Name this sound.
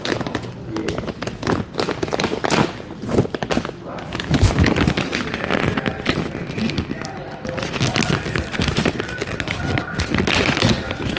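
plastic bag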